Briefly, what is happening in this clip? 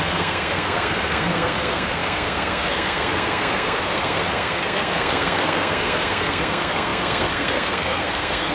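Steady downpour of rain, with scattered sharper taps of single drops landing close by.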